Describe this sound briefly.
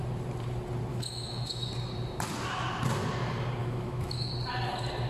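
Volleyball rally in a large, echoing gym: the ball struck a few times.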